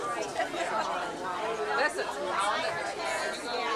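Indistinct overlapping chatter from several people talking at once in a crowd.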